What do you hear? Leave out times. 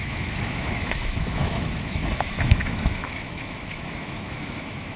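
Wind and water rushing and splashing past a kiteboarder's action camera as he rides, with several sharp knocks on the camera.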